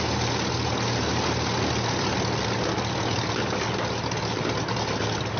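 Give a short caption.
The de Havilland Mosquito's two Rolls-Royce Merlin V-12 engines idle steadily with a deep, even drone.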